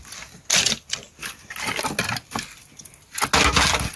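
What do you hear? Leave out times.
Thin dry wooden slats being split apart by hand and laid into a clay tandoor pit: irregular cracking, splintering and clattering of wood.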